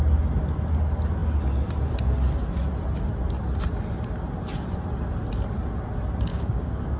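Wind rumbling on the microphone, with scattered light clicks and scrapes of a plastic fork picking through lettuce in a plastic takeout tray.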